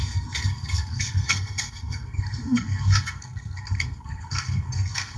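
Wire whisk stirring a milky black sesame pudding mixture in an aluminium saucepan, its wires ticking quickly and unevenly against the side and bottom of the pan.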